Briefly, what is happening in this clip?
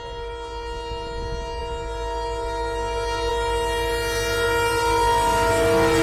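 Diesel locomotive's horn held as one long chord as the train approaches at speed, growing steadily louder.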